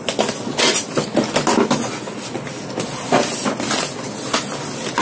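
Cardboard retail box being opened by hand: flaps and inner box rustling and sliding, with scattered taps and clicks, two sharper ones about a half and one and a half seconds in.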